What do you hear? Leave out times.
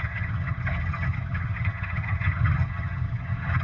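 Steady rumble of wind and road noise on a bike-mounted action camera while cycling, with a few brief knocks from bumps along the way.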